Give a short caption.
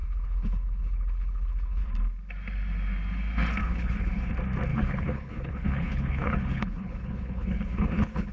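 Yamaha Kodiak ATV engine running steadily while its front-mounted snow plow blade pushes and scrapes through snow, with scattered knocks and clatter from the blade.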